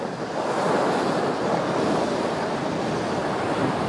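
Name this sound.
waves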